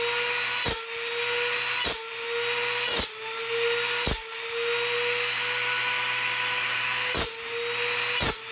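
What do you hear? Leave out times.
Dremel rotary tool running on a hand-cranked Norwood sawmill blade sharpener, grinding the band blade tooth by tooth.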